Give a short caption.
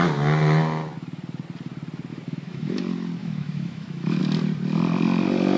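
Motocross dirt bike engines revving up and easing off over and over as the bikes ride the track and take jumps. The loudest run of revving.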